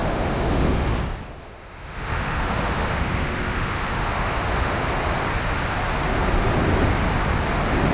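Steady roar of city street traffic, dipping sharply for under a second about a second in.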